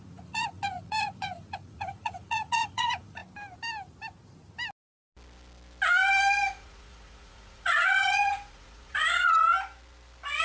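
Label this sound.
cat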